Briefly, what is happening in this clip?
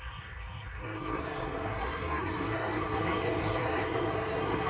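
Air horn of an approaching Union Pacific GE ES44AC (C45ACCTE) diesel locomotive leading an intermodal freight train. It sounds a long blast, a short one, two quick short ones.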